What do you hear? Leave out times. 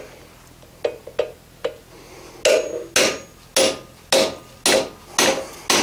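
Hand hammer striking a hot punch driven through a red-hot bar on an anvil, hot punching 3/8 inch round holes.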